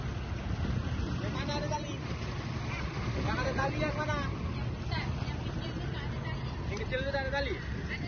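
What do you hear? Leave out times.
Motorboat engine running steadily with a low hum, over wind and water noise. Voices call out briefly several times across the sea.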